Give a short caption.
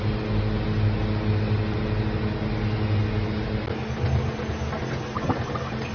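A steady low hum throughout.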